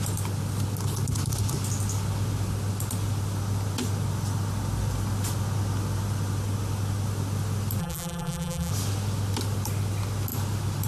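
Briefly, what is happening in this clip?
Irregular clicking from a computer keyboard and mouse being worked, over a steady low hum.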